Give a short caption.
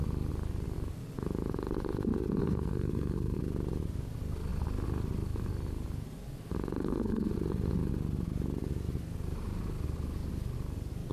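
Domestic cat purring continuously, the recording slowed down so the purr is deeper and slower than natural. It swells and ebbs with each breath.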